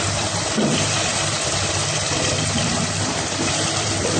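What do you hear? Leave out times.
Diced potatoes and onions sizzling as they fry in hot oil in an aluminium pot, with a metal slotted spatula scraping and clinking against the pot as they are stirred.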